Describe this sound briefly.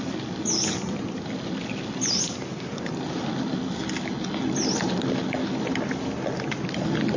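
Baby rhesus macaque chewing food: faint, scattered small clicks over a steady low rumble.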